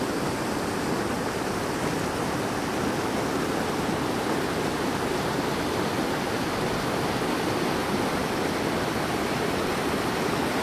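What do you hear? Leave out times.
Glacier-fed alpine stream rushing over rocks, a steady, unbroken rush of water. It is running with midday glacier and snow meltwater.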